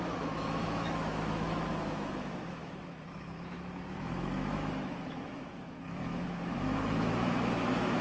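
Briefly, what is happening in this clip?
JCB 3DX backhoe loader's diesel engine running and revving up and down as the loader bucket scoops and lifts gravel.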